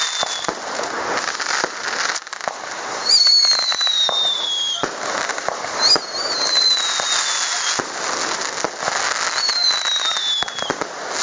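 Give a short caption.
Fireworks going off: a rapid string of bangs and crackling pops.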